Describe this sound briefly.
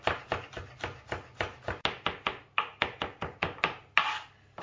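Chef's knife rapidly chopping fresh thyme and garlic on a plastic cutting board.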